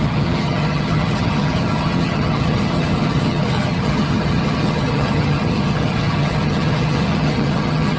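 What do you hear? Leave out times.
Steady mechanical hum with a low drone and a hiss, like a kitchen exhaust fan running over the stove.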